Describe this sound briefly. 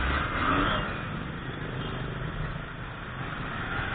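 Engine and street-traffic noise heard while riding a motorcycle in slow, congested traffic.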